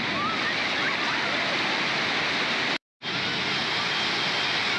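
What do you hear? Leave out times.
A shallow river waterfall rushing steadily as water cascades over stepped rock ledges.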